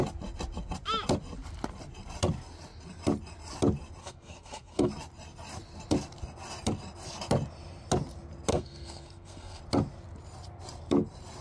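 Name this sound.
wood chopping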